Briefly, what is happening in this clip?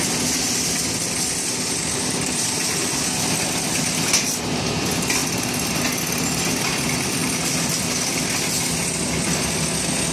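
CNC rebar straightening and stirrup-bending machine running, drawing steel wire in off the coils, with a steady mechanical whir and strong hiss.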